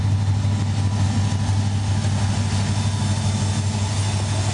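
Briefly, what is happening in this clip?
Diesel locomotives of a freight train approaching under power, a loud steady low engine drone.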